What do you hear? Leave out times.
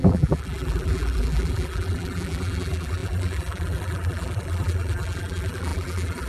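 Suzuki Carry DD51T kei truck's small three-cylinder engine idling steadily, heard from inside the open cab.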